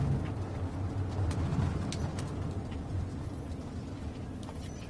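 Tour shuttle's engine and road noise heard from inside the cabin: a low rumble that slowly dies down. Faint high whistling tones come in near the end.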